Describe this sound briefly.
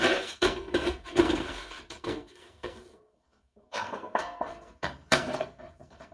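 Sheet-metal stove pipe being handled and fitted.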